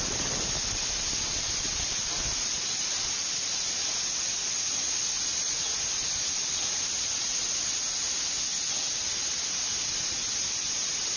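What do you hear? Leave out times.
Compressed air hissing steadily through an air hose into a large earthmover tyre as it is inflated.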